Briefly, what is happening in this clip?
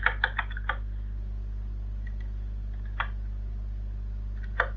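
Computer keyboard typing in short bursts of keystrokes, with a few single key clicks between the bursts, over a steady low hum.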